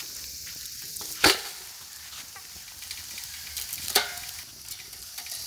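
Wet mud being pressed and patted by hand onto a lotus-leaf-wrapped chicken for beggar's chicken, with two sharp knocks, one about one and a half seconds in and one about four seconds in, the second with a brief ring.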